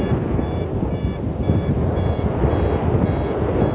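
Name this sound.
variometer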